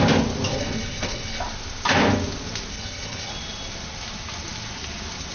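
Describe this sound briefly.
Chopped onions with coriander leaves and green chillies frying in oil in a nonstick kadai: a steady sizzle.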